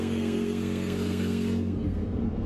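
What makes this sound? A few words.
machine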